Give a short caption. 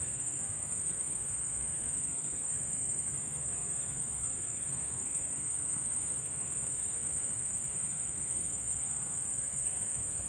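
Insects chirring in one steady, high-pitched drone, with a faint low rumble beneath.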